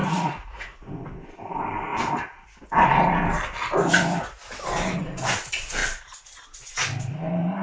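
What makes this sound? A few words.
dog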